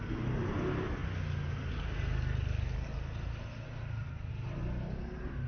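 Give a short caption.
A car driving slowly past on a rain-wet street.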